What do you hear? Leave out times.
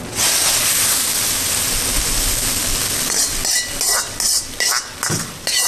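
Starch-thickened seafood sauce sizzling in a hot wok as it is finished with sesame oil.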